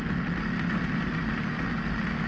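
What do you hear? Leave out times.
Off-road racing buggy's engine running hard at close range, its pitch climbing and dropping in steps as it goes through the gears.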